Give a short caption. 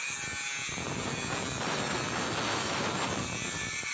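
Angle grinder cutting a corrugated galvanized steel deck sheet.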